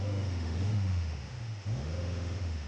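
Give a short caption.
Suzuki Jimny (SJ-series) 4x4's engine revving in repeated bursts under load as it crawls over rocks and mud, the pitch rising and falling with each blip of the throttle.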